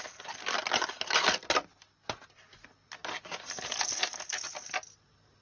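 Stiff plastic blister packaging crackling and crinkling as hands pull it apart, in two bursts with a short pause between, stopping about a second before the end.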